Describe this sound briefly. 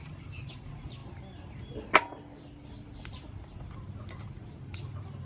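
Long beans (yardlong beans) being snapped into pieces by hand.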